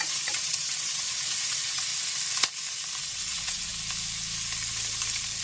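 Chicken wings sizzling in hot oil in a frying pan, with light clicks of tongs turning the pieces. A sharper click comes about halfway through, and a low steady hum comes in just after it.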